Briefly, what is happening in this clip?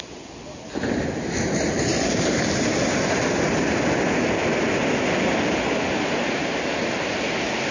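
Ocean surf breaking on a beach.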